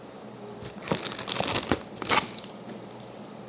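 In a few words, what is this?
plastic bag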